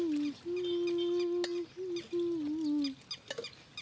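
Small birds chirping repeatedly in the background. Over them runs a louder low tone held in long notes that step down in pitch, from an unidentified source.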